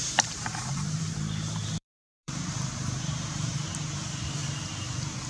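A motor engine running steadily with a low hum, a single sharp click about half a second in. The sound cuts out completely for half a second around two seconds in.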